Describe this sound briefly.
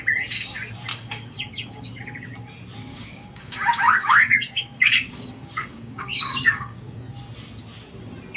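White-rumped shama (murai batu) mating-lure calls: bursts of harsh, rapid chattering notes mixed with a short falling whistle.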